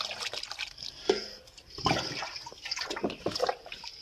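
Water sloshing and splashing as a small cup is rinsed in a large aluminium pot of water and emptied, in irregular splashes.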